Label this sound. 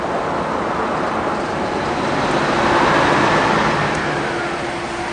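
traffic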